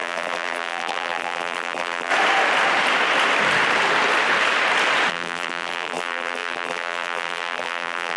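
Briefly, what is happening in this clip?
Audience applauding steadily, an even, unbroken clapping of many hands after a choir performance ends.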